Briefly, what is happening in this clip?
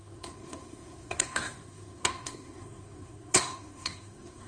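A spoon stirring chopped vegetables in a metal pot, clinking and knocking against the pot about a dozen times at an irregular pace.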